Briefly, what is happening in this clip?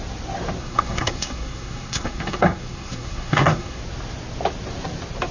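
Scattered sharp clicks and taps from test leads and a probe being handled and touched onto capacitor leads in a tube amplifier chassis.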